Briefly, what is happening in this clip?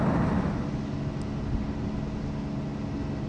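Business-jet turbofan engines.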